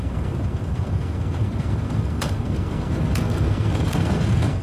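A loud, dense low rumble, a dramatic film sound-design drone, with sharp cracking hits about two and a half seconds in, again near three and a half and four seconds, and at the very end.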